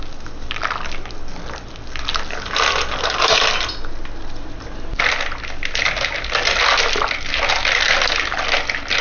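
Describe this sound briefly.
Silicone spatula stirring and scraping liquid egg-tart custard in a stainless-steel bowl: a wet, sloshing swish in irregular strokes.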